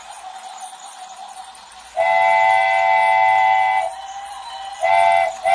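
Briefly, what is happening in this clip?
Train horn sounding a chord of several tones in blasts.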